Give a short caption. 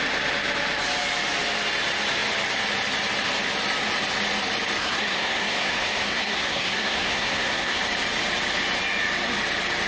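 Band sawmill running, its blade cutting lengthwise through an acacia hardwood beam: a continuous machine noise with a steady whine.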